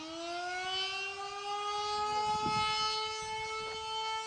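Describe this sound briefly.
Canadian Federal Signal Model 2 mechanical siren sounding the attack signal.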